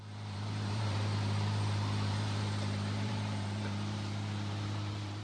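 Boat motor running steadily at speed: a constant low engine hum under a rushing of wind and water. It starts just after the beginning and stops abruptly just before the end.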